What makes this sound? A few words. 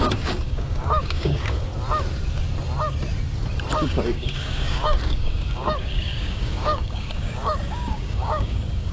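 goose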